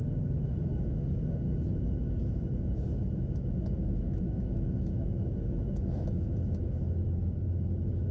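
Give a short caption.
Cabin noise of a Boeing 737-700 moving on the ground: a steady low rumble from the CFM56-7B engines at idle thrust.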